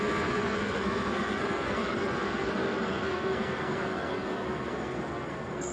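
Freight train of Wam 80000 two-axle boxcars running slowly past. Its steady running noise carries a hum through it and fades gradually as the train moves away.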